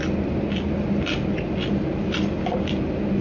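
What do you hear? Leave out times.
A galah eating bacon and egg off a plate.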